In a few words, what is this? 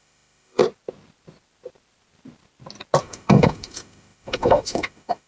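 box handling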